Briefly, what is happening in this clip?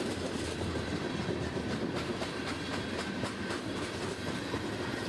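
Cars of a mixed freight train rolling past.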